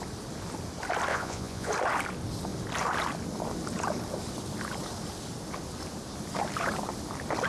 Kirchmöser Ost - Möserscher See, gentle waves
Kirchmöser, Brandenburg, gentle waves lapping at Möserscher See, wind coming from the east
(Sony PCM D50)
Brandenburg, Deutschland, 31 August 2022, 17:34